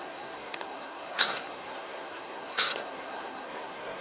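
A ferrocerium rod scraped with its steel striker three times, about a second and a half apart, each a short rasping scrape that throws sparks onto damp old man's beard lichen tinder.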